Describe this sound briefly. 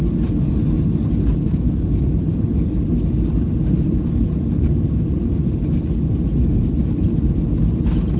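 Steady low rumble of a Boeing 737-700 heard inside the passenger cabin, the sound of its CFM56-7B jet engines running.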